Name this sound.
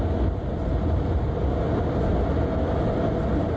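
car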